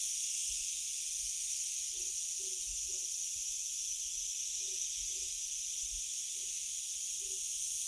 Pocinho, Portugal - Cigarras no Pocinho
O som de centenas de cigarras na are do Pocinho. Mapa Sonoro do Rio Douro. Hundreds of cicadas near Pocinho, Portugal. Douro River Sound Map
Vila Nova de Foz Côa, Portugal, 12 August 2010, 10:00